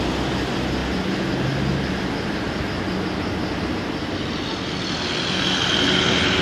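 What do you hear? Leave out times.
Steady rumble of road traffic and vehicle engines.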